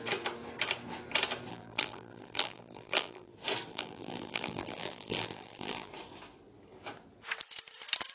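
Metal tools clicking and knocking against the rear axle nut and chain adjuster of a Royal Enfield Bullet 500 as the wheel is refitted. Near the end there is a fast, dense run of clicks, like a socket ratchet being worked on the axle nut.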